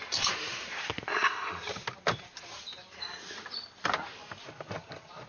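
Plastic dashboard trim panel being worked loose by hand, with a few sharp plastic clicks and knocks and light scraping and rustling between them.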